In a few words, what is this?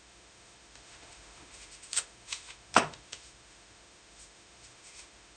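plastic bag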